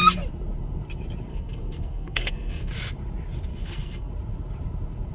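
Steady low rumble of a car driving slowly, heard from inside the cabin, with a single sharp click about two and a half seconds in.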